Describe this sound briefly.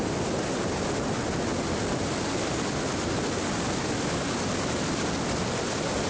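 Steady rush of wind and tyre noise from a car driving along a paved road, with wind blowing on the microphone.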